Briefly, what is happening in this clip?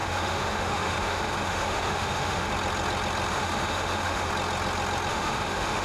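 Blue Bird TC2000 school bus's rear-mounted Cummins 8.3 inline-six diesel idling steadily after a cold start.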